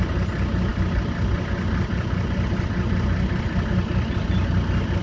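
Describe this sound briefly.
Crowned lapwing giving a quick series of about eight sharp, repeated calls.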